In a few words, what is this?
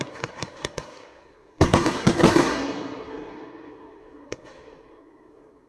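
firework cake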